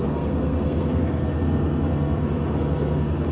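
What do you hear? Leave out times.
Steady cabin noise inside an airliner in flight: the constant drone of engines and rushing air, with a strong low hum.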